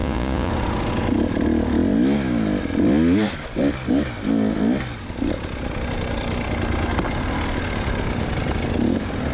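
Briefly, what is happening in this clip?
Enduro dirt bike engine under way on a forest trail, revving up and down as the throttle is opened and closed.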